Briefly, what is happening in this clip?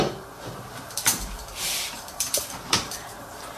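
Light, irregular knocks and clatters of kitchen handling as raw monkfish slices are lifted off a metal baking tray and put into a stainless stockpot of fish soup.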